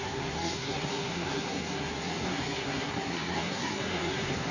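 Steady low roar with a constant hum from commercial kitchen equipment: the gas range under large steaming stockpots and the kitchen's ventilation.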